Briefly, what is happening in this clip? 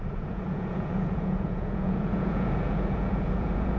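Car driving along a road.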